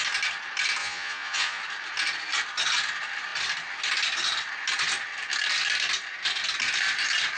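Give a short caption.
Many glass marbles clattering down a plastic marble run: a dense, continuous rattle of rapid clicks as they spin round a funnel bowl and drop through the plastic tubes and tracks.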